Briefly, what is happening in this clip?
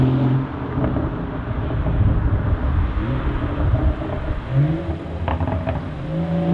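Performance car engines accelerating hard as cars pull away one after another. The first run is loud.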